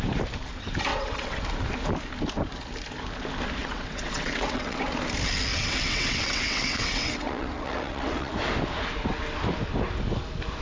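Mountain bike riding over a dirt trail: wind buffeting the microphone over a steady rumble of tyres, with frequent rattles and knocks from the bike over bumps. About halfway through, a high steady whine runs for about two seconds.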